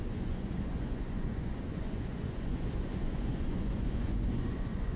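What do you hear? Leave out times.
Airflow buffeting the microphone of a camera on a paraglider in flight.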